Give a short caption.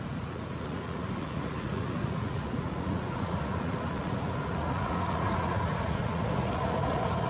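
A motor vehicle's engine rumbling as it passes nearby.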